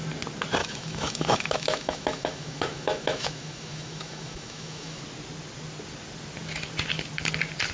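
Pressed powder makeup being crushed and scraped out of a plastic compact with a metal tool: a run of sharp clicks and crunches, then a pause. Near the end a second cluster of small plastic clicks as a lip gloss tube is handled.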